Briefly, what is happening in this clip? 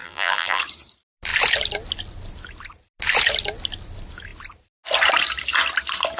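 Water splashing and dripping in quick, sharp little splashes. The sound breaks off in brief silent gaps several times.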